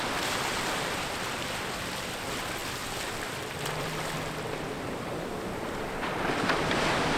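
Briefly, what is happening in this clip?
Small ocean waves breaking just offshore and washing up over the sand around two rocks: a steady rush of surf that swells louder several times as each wave comes in.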